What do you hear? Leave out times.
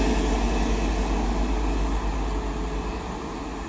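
A 36WEhd (Newag Impuls) regional multiple unit departing and pulling away. Its steady running rumble with a faint hum fades evenly as it recedes.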